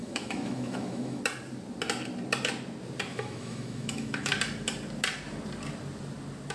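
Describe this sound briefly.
Metal spoon clinking, tapping and scraping against a plastic blender jug and a plastic strainer as wet blended pandan leaf pulp is scraped out and pressed through. Irregular clicks and knocks, a few with a short ring.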